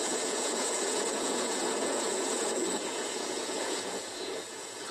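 A steady rushing noise with no clear tone or rhythm, like static or machine noise in a film soundtrack. It drops a little in level about three seconds in.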